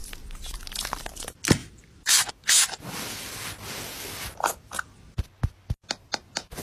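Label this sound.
grooming tool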